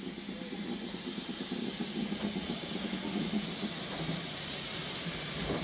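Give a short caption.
GWR King class 4-6-0 No. 6023 steam locomotive moving slowly past, steam hissing from its open cylinder drain cocks.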